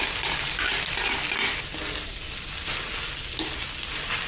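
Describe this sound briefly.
Stir-fried noodles, vegetables and meatballs sizzling in oil in an aluminium wok while being tossed with tongs.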